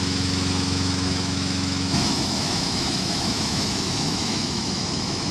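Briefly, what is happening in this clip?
A petrol-engine inflator fan running steadily, blowing air into a hot-air balloon envelope laid out on the ground: a loud, even rushing noise with an engine hum.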